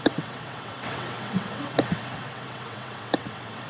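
Computer mouse clicking three times, each click with a fainter second click just after, over faint room hiss.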